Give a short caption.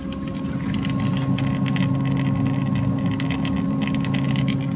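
Home-built water-cooled PC running: a steady low hum from its pump and fans.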